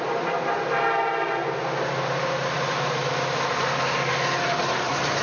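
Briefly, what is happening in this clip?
Norfolk Southern diesel freight locomotive horn (lead unit NS 1074).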